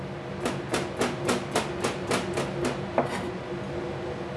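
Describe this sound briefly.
Chef's knife chopping garlic on a plastic cutting board. Two chops come first.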